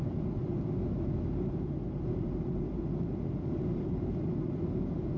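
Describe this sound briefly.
Steady cabin noise inside a Boeing 737-800 in flight, heard from a window seat by the wing: a constant low rumble of airflow and the CFM56-7B engines.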